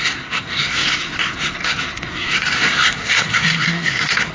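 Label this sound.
cardboard box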